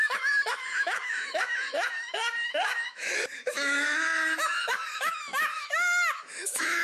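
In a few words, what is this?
laughter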